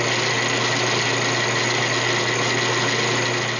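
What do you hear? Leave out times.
Drill press motor running steadily while a twist drill bores an oil hole into a cast-iron lathe saddle.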